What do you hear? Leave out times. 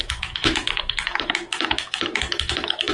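Fast, continuous typing on a Freebird 60 60% mechanical keyboard fitted with JWK Black linear switches, its tray mount modded into a gasket-style mount.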